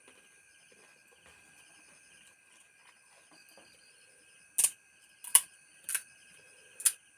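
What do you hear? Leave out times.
Sharp, crisp cracks of hollow puri shells being broken open by hand.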